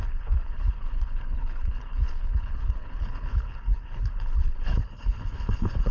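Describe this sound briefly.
Mountain bike riding down a rough trail.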